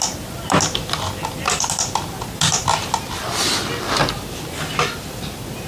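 Computer keyboard typing: faint, irregular key taps, with two louder clacks about a half and two and a half seconds in.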